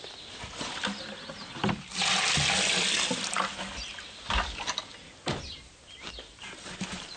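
Water poured from a plastic bucket into a bucket of dry coco coir: a splashing pour of about a second and a half, starting about two seconds in. A few sharp knocks come before and after it.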